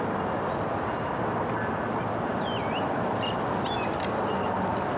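Steady outdoor background noise of a wet evening under a storm sky. A few short, high chirps come through about halfway in.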